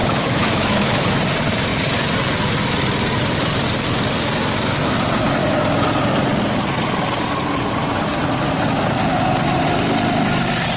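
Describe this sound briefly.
Small gasoline go-kart engine running, its pitch rising and falling as it speeds up and slows.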